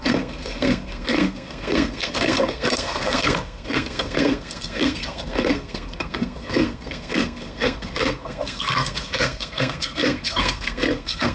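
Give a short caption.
Crushed ice crunched and chewed in the mouth, close to the microphone.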